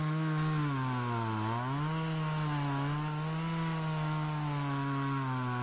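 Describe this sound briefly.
Vintage Craftsman 2.4 cubic inch two-stroke chainsaw being pull-started.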